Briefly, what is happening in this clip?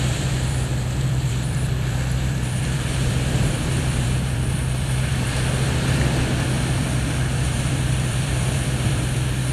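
Small waves breaking and washing up a sandy beach, swelling now and then, under a steady low rumble of wind on the microphone.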